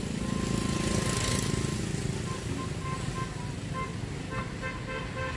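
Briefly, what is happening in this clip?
Street traffic with motorbikes and cars passing, and a vehicle horn.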